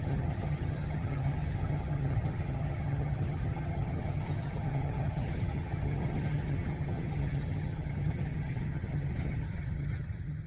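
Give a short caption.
Covered hopper cars of a long CSX freight train rolling past, a steady rumble of steel wheels on the rails.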